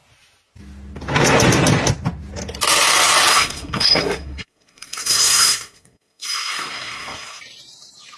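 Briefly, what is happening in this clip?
Dry grains rushing out of a rotating countertop grain dispenser in several pours.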